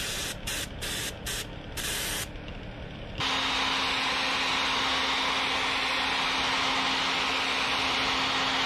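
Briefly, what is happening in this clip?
Airbrush spraying paint in a series of short hissing bursts.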